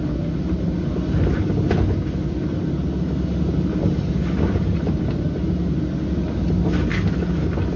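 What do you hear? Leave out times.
Link-Belt 160 excavator's diesel engine running steadily while it tears down a wooden house.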